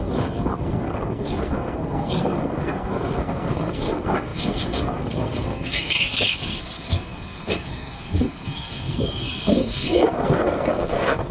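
Road traffic: loaded lorries and a car passing close by on a highway, engine and tyre noise mixed with wind on the microphone, with louder bursts about six seconds in and again near the end.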